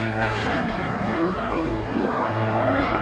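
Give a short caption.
Radio-controlled model aircraft flying past.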